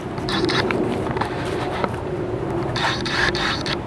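Rustling and scraping of leaves and stems as a kitten scrabbles and pounces in garden plants, in short bursts, with a longer burst near the end; a person gives a brief laugh near the end.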